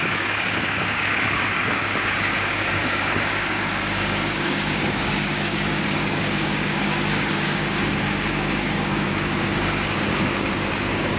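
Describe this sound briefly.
Massey Ferguson 7250 tractor engine running steadily under load, driving a Shree Ganesh multi-crop thresher through the PTO as it threshes groundnut. The engine's steady hum sits under the continuous rushing noise of the threshing drum and blower.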